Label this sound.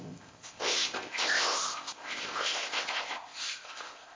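air drill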